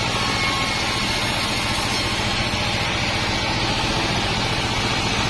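Diesel engine running steadily with a rapid low throb, driving a sawmill band saw as timber is fed through it.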